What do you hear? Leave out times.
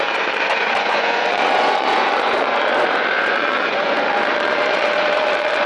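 Sport motorcycle's inline-four engine at high revs, accelerating hard on track, with heavy wind and road noise on the onboard microphone.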